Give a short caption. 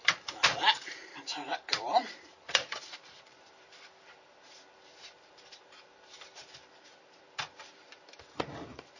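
Thin sheet-steel panels of a satellite receiver's case being handled and fitted back together.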